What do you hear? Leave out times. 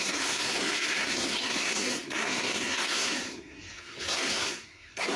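Hand milking of a cow: streams of milk squirting into a metal pail of frothy milk, a continuous hissing splash.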